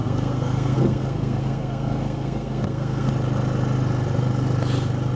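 Engine of an open off-road vehicle running at a steady pace while travelling along a forest trail, with a brief hiss about four and a half seconds in.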